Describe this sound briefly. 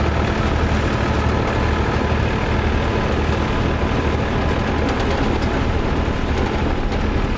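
Tractor engines running steadily under load as they pull a potato harvester slowly along the rows.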